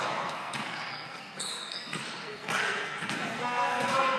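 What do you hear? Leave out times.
Basketball bouncing on a hardwood gym floor during a pickup game, with the players' indistinct calls and talk mixed in.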